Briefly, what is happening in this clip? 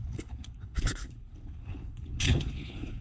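Metal hand tools clinking, knocking and scraping on a car's underside as a wrench works at a stuck oil drain bolt.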